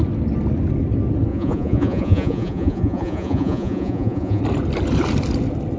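A hooked dorado thrashing and splashing at the water's surface beside the boat, with a louder splash about four and a half seconds in, over a steady low rumble.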